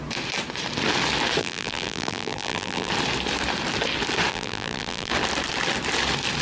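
Woven plastic sack rustling as it is opened and a huge mass of rubber bands tumbles and slithers out of it, a dense crackling rustle. Two sharp clicks come just before the rustling starts.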